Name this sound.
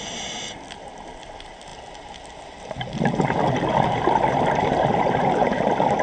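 scuba bubbles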